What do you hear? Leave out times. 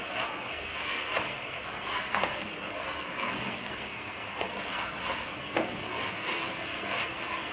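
Soaked polao rice frying in hot oil in a nonstick pan: a steady sizzle with scattered crackling pops as the grains toast, and the spatula scraping through the rice as it is stirred.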